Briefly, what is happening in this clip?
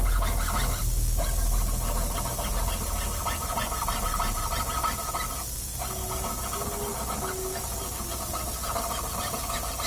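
Jeweller's piercing saw cutting a thin metal sheet on a wooden bench pin: a steady, rapid rasp of the blade's strokes, broken by four brief pauses.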